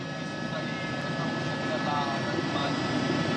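Steady drone of a helicopter's engine and rotor, growing slightly louder, with a faint voice briefly in the background.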